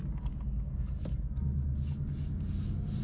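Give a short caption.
Ford Mustang S650 GT's 5.0 V8 running while driving, a low engine drone heard from inside the cabin.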